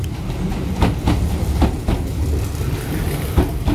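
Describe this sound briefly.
Meitetsu 1000/1200 series electric limited-express train arriving at low speed and rolling past, its wheels clacking over rail joints and points in a rapid, irregular series of clicks above a steady low rumble.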